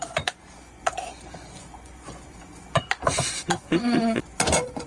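A spoon scraping and knocking against cooking pots as cooked rice is scooped from one pot into another, in a series of separate clinks and knocks.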